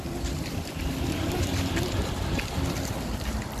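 Wind buffeting the phone's microphone: a continuous, uneven low rumble, with faint voices underneath.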